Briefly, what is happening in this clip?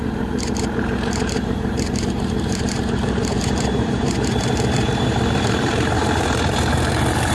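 Class 37 diesel locomotive with an English Electric V12 engine approaching and passing close beneath.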